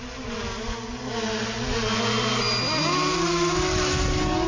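Small quadcopter drone's propellers buzzing as it hovers low overhead on an almost flat battery, the pitch wavering. About three seconds in the pitch jumps higher and louder as it is brought down to be caught by hand, with a couple of sharp knocks near the end.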